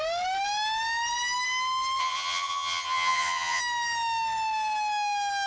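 Fire truck siren wailing loudly and close by: one long rise in pitch over about three seconds, then a slow fall.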